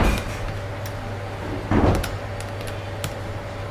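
Two brief rustling knocks, about two seconds apart, over a steady low hum.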